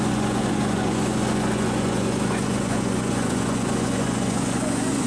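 A Predator portable generator's small engine running steadily at an even hum.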